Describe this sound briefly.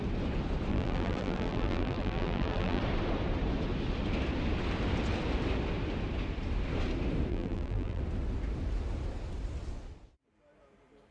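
Explosive demolition of a tall steel gasholder tower.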